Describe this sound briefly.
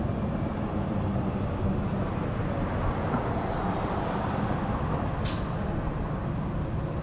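Downtown street traffic with a city bus.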